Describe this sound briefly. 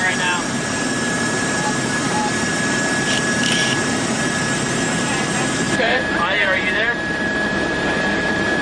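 Steady helicopter engine and rotor drone with a constant high whine, with voices talking over it now and then.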